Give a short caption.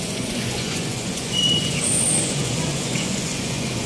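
Salmon fillets sizzling steadily on the wire grate of a charcoal grill.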